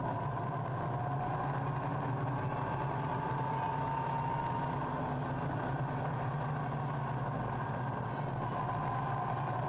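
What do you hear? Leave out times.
Motorcycle engine running at a steady road speed, heard from behind the windscreen, with wind and road noise. Its pitch rises slowly a few times and settles back.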